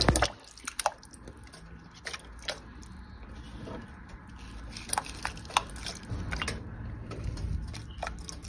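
Celery sticks dropped by hand into a pot of water with raw chicken pieces: soft wet plops and squishy handling, with scattered small knocks against the pot and a brief louder clatter right at the start.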